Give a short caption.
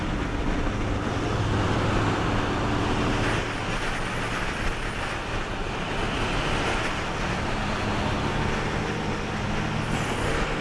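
Single-cylinder Royal Enfield Himalayan motorcycle engine running steadily at cruising speed, with road and wind rush.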